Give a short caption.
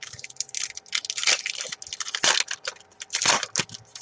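Trading cards and their foil pack wrapper being handled.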